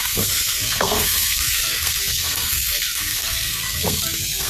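Chopped garlic, pepper flakes and herbs sizzling steadily in butter and oil in a frying pan over low heat, stirred with a plastic slotted spatula.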